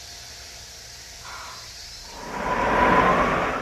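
A rushing whoosh swells up a little over two seconds in and fades out again near the end, over a faint steady hiss.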